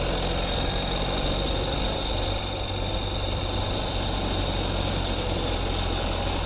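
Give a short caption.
Motorcycle engine running under way at road speed, its low note shifting a few times as the revs change, with steady wind rush on the microphone.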